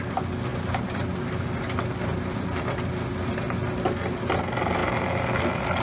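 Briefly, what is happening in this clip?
Hard-rock gold ore processing plant running: a steady hum of electric motors under continuous rattling and frequent sharp cracks of ore being crushed and ground.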